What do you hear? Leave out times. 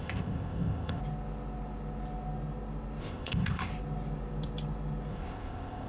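Computer keyboard keys and mouse buttons clicking here and there, singly and in short clusters with pauses between, over a steady low hum.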